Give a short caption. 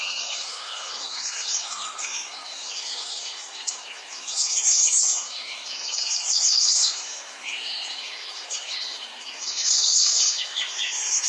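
Birdsong.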